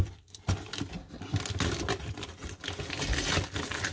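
A small knife slitting the packing tape on a cardboard shipping box, with irregular scrapes, taps and rustles of the cardboard as the box is handled.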